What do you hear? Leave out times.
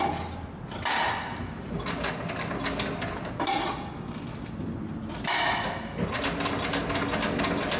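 Cowboy CB4500 heavy-duty leather stitcher, driven by a DC servo motor through a gear reducer, sewing two layers of thin (about 4 oz) upholstery leather: a rapid stitching clatter over a steady motor hum. Four short, louder sounds break into it at intervals.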